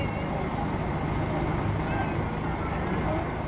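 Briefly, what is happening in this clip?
A steady, low engine drone runs throughout, with a chatter of many people's voices over it.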